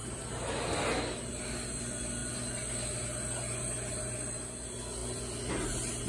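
Steady low machine hum, with two brief swells of rubbing or handling noise, one about a second in and one near the end.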